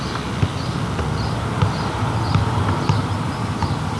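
Football being juggled on foot and knee: a series of short dull thuds at uneven intervals, about one every half second to second, over steady tape hiss and hum.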